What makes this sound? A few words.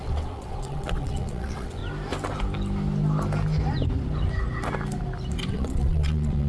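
goat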